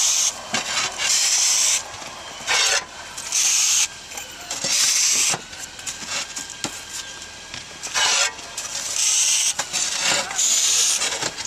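Roof-tile foam adhesive spurting from a foam gun onto clay cover tiles in about six short hissing squirts, each half a second to a second long. Between them, clay tiles scrape and click as they are set.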